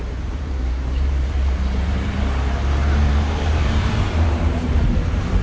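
A car driving past on the street: engine and tyre noise growing louder as it comes near, loudest about three and a half seconds in, over a steady low rumble.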